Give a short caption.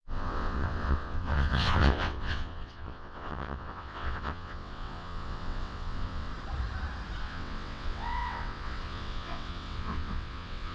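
Rushing whitewater as a kayak plunges over a waterfall.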